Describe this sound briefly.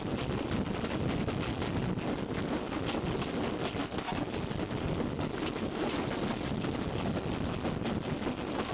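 Steam train heard from a carriage window: the locomotive, GWR Hall-class 4-6-0 5972 Olton Hall, working with rapid, even exhaust beats over the rumble of the coaches, with wind buffeting the microphone.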